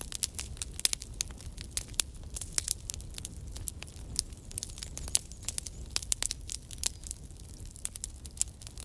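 Wood logs burning in a fireplace, crackling steadily with many quick, irregular snaps and pops over a low rumble.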